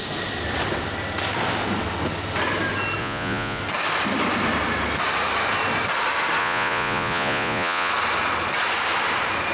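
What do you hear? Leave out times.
Busy warehouse floor.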